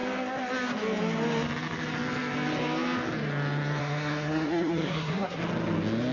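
Several race cars' engines revving together on an ice track, their pitches rising and falling as the drivers accelerate and lift off; one engine drops low about five and a half seconds in and then climbs again.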